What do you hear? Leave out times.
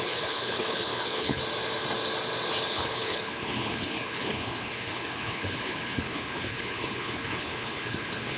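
Shop-Vac wet/dry vacuum running steadily, sucking dog hair out of car floor carpet through its hose and narrow nozzle, with a steady whine over the rush of air.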